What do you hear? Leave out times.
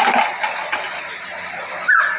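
Beagle puppies whining and yipping in short, high, sliding calls.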